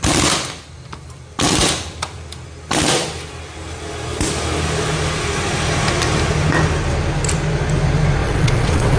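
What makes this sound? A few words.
impact driver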